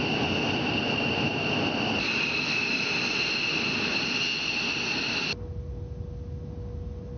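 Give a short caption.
F-15 Eagle jet engines (Pratt & Whitney F100 turbofans) running on the flight line: a high whine over a low rumble.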